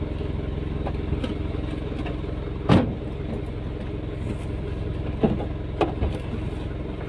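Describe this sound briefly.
Vehicle engine idling steadily, heard from inside the cab, with a few sharp knocks scattered through.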